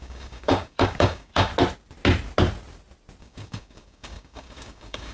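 A quick run of about seven sharp knocks over two seconds, from hands tapping a small paper-wrapped firework shell part against the workbench during assembly.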